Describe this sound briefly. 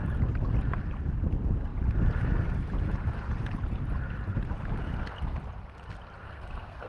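Wind buffeting the microphone over small waves lapping on a stony shore.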